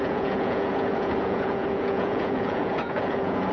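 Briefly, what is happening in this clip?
Longwall coal face machinery running.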